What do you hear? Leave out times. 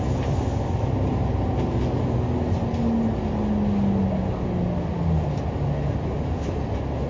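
Dennis Enviro500 MMC double-decker bus engine running, heard from on board.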